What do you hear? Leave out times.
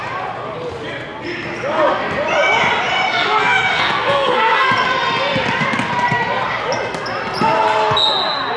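Basketball bouncing on a hardwood gym floor during a youth game, with spectators' and players' voices echoing in the gym throughout.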